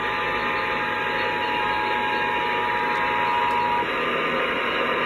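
Emergency Alert System two-tone attention signal, played through a TV speaker for a Required Monthly Test over a steady hiss. The tone holds steady, then cuts off about three and a half seconds in, leaving the hiss.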